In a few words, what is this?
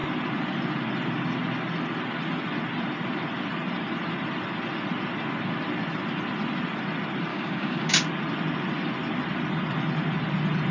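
background noise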